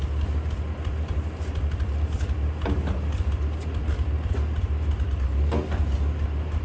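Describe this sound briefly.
M29 Weasel tracked carrier with its Studebaker six-cylinder engine.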